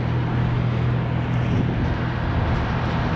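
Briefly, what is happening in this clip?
An engine runs steadily at one constant speed.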